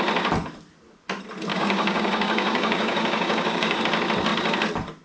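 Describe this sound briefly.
Electric sewing machine stitching a seam at a fast, even rate.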